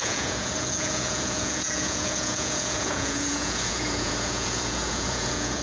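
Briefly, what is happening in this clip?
Liebherr 924 crawler excavator running, its engine and hydraulics giving a steady hum whose pitch steps up and down as the demolition grab works. A few sharp knocks and cracks of concrete and block breaking and falling stand out over it.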